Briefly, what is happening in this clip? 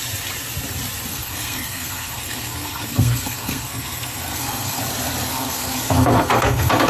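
Kitchen tap running into the sink as hands are rinsed under the stream.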